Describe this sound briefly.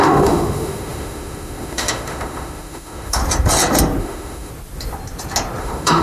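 Metal hardware clinking and knocking as a header-height sensor is fitted and bolted onto a steel L bracket.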